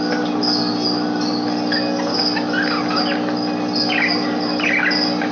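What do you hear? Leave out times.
Budgerigar chattering softly in runs of quick, short chirps. Under it are a steady, fast, high-pitched pulsing chirp and a low steady hum.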